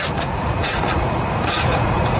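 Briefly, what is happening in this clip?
Hand ratchet wrench clicking in quick, uneven runs as it turns bolts on a Briggs & Stratton lawnmower engine.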